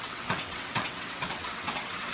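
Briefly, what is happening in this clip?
Paint can manufacturing machines running.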